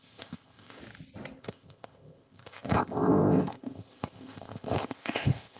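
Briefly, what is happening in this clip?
Handling noise from a phone being gripped and moved by hand.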